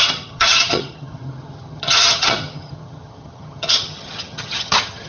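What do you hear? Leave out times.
Socket ratchet clicking in short bursts of quick strokes, tightening the exhaust muffler's mounting bolts, with metal clinks between the bursts.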